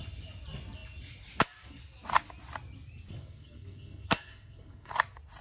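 Plastic toy pump-action shotgun being worked by hand: six sharp plastic snaps and clacks, the second and third and the last two coming in quick pairs.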